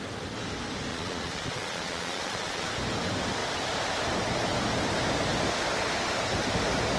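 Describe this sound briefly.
Waterfall rushing.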